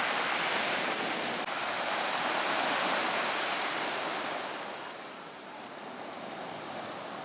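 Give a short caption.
Sea waves breaking and washing up a pebble beach.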